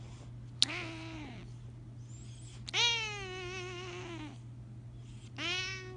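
Domestic cat meowing three times in long drawn-out calls, the owner's 'singing': a short call about half a second in, a long wavering one in the middle, and a shorter one near the end.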